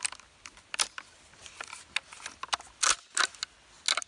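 Steyr M95/30 straight-pull rifle bolt being worked by hand in the receiver: a few scattered metallic clicks, a sharp one about a second in and the loudest about three seconds in. The bolt head is sticking instead of rotating out of line on extraction.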